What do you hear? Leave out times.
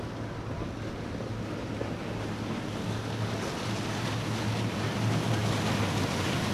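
Multiple outboard engines on center-console boats running at speed. Their drone is mixed with rushing water from the hull and wake and with wind on the microphone.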